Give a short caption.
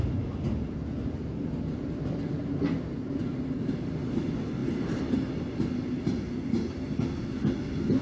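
A long mixed freight train of hopper, flat and tank wagons rolling past: a steady low rumble of wagon wheels on the rails, with clicks and clacks as the wheels run over the rail joints.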